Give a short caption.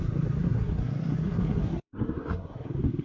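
Motorcycle engine running under way, with a fast steady pulsing and road and wind noise.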